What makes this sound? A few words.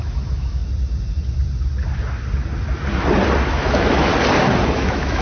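ocean waves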